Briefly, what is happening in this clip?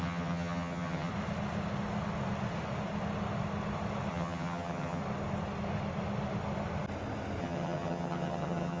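New Holland combine harvester running steadily as it cuts dry corn stalks: a loud engine-and-machinery drone.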